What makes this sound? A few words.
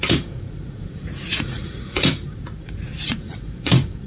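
trading cards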